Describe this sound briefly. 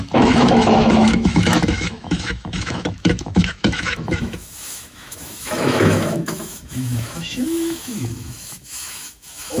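A wooden stir stick scraping and knocking around the inside of a metal paint tin as paint is mixed, in an irregular run of scrapes and taps.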